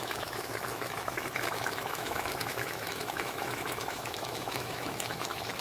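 Deer meat curry in a thick oil-and-spice gravy bubbling steadily in a steel pot, with many small pops and spits. It is at the kosha stage, being cooked down until the masala is well browned.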